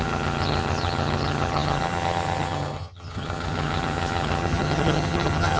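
Toy tractor with a steady engine-like hum, breaking off briefly about three seconds in. Near the end a whistle-like tone sweeps up and down twice.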